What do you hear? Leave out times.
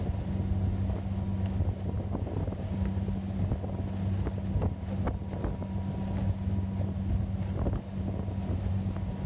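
Motorboat engines droning steadily at high speed (about 24 knots), with wind buffeting the microphone and water rushing and slapping against the hull in irregular knocks.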